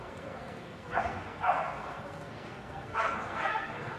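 Dog barking: four short barks in two pairs, the first pair just over a second in and the second about three seconds in.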